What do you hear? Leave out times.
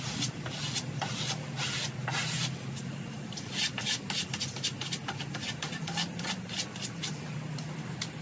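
Plastic spreader scraping glazing putty thinly and firmly across a primed car fender: faint, irregular short scrapes and rubs, one after another.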